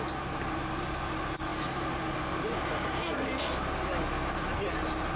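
Steady low hum inside a stopped MBTA Red Line subway car, with faint background voices and a couple of soft clicks.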